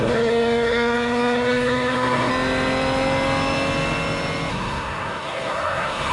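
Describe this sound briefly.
Lamborghini Murciélago R-SV GT1's 6.5-litre V12 race engine heard from inside the cockpit under hard acceleration, its pitch climbing and dropping back at each upshift.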